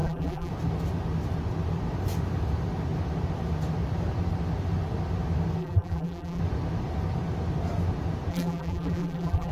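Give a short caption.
Payne gas furnace running: a steady low rumble from the burners and blower, with a few faint clicks.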